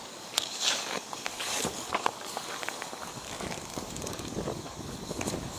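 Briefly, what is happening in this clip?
Glossy magazine pages being handled and turned: paper rustling with many small crackles and clicks.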